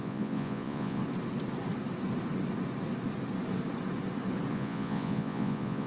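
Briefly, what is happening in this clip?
Steady road and engine noise inside a car's cabin at motorway speed.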